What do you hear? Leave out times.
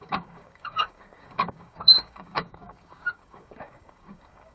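Homemade chain wrench being worked around a round steel fitting: irregular metallic clicks and clinks from the chain links and the handle, some with a bright ring.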